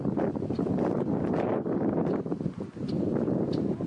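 Wind buffeting the microphone, a loud uneven rumble with irregular gusts that eases off at the very end.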